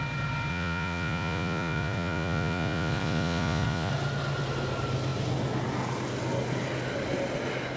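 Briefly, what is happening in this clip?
Diesel-hauled freight train.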